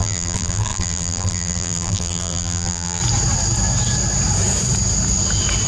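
Forest insects droning steadily at a high, constant pitch, with a couple of sharp clicks in the first second.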